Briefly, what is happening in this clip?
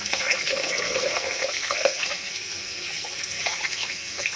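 Tap water running steadily onto raw chicken wings as they are rinsed by hand over a metal bowl, with occasional louder splashes as the pieces are turned under the stream.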